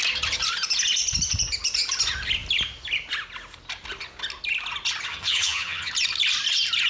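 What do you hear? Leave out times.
A flock of budgerigars chattering and squawking without pause.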